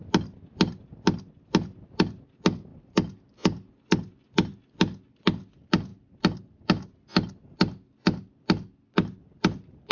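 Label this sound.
hammer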